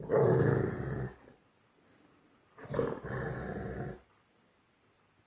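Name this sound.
dog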